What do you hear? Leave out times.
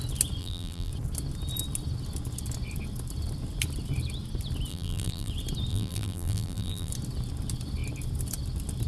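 Wood campfire crackling and popping over a steady low rumble of burning, with a few sharper pops standing out. Insects chirp in short repeated calls in the background.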